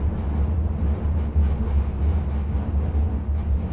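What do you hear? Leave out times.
Interior running noise of a Sheffield Supertram Class 399 tram-train under way.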